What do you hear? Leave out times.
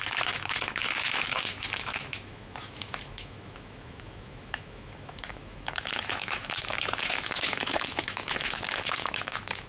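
Plastic wrappers of Japanese Sonomanma chewing-gum stick packs crinkling as they are handled, in about five spells of crackling with quiet gaps between.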